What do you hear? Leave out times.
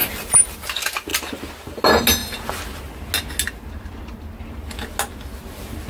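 Mini pipe slice being turned round a copper pipe to cut it: a run of small irregular metallic clicks and clinks from the cutter and pipe.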